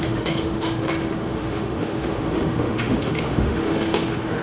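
Chopsticks and spoons clinking against bowls and the hot pot, a scatter of light clicks, over the steady bubbling hiss of the simmering broth and a faint low hum.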